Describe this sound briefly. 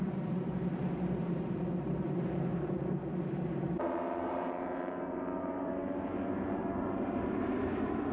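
Four North American AT-6 Texans' Pratt & Whitney R-1340 radial engines droning together in formation flight, the pitch sliding down and up as they pass.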